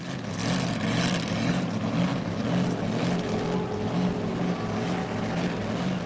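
Super-modified 4x4 pulling truck's supercharged engine idling with a heavy, lumpy, pulsing rhythm. In the first half-second another pulling truck's engine is heard running hard, then it cuts off abruptly.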